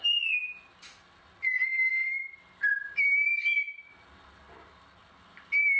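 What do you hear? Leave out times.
Timneh African grey parrot whistling.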